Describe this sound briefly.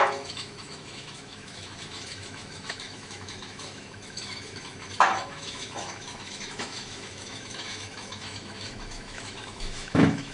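Tin pop-pop tug boat's candle-heated steam engine popping: a few sharp, widely spaced pops.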